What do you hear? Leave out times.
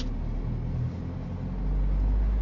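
Keys jangling.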